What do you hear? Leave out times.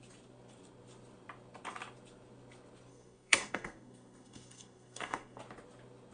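Large plastic building blocks clicking and clacking as they are pressed onto each other and set down, in irregular sharp clicks.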